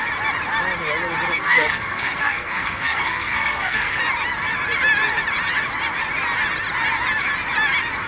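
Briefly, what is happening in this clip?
A large flock of snow geese calling overhead: a dense, unbroken chorus of many overlapping honks.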